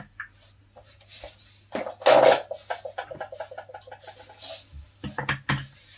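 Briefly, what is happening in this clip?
Plastic knocks and clicks from office chair casters being handled and fitted to the chair's five-star base.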